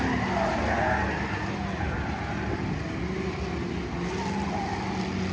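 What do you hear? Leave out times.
Ford Crown Victoria race cars' V8 engines running hard on track with tire skidding.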